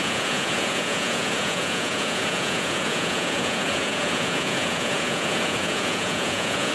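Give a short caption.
Heavy rain pouring down steadily: a loud, even rushing hiss that does not let up.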